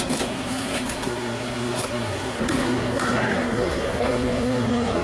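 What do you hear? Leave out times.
Low steady hum, with a few faint ticks and short scrapes as an aluminum sheet is shifted on a bead roller's metal table.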